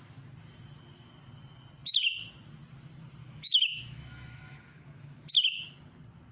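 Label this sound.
bulbul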